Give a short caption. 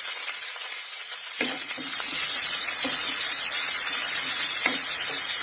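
Sliced onions sizzling in hot oil in a metal kadai while a wooden spatula stirs them, with a few knocks of the spatula against the pan.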